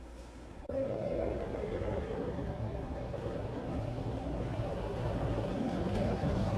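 A motor vehicle's engine running and slowly growing louder, with a steady hum that dips slightly in pitch about two seconds in; the sound starts abruptly about a second in.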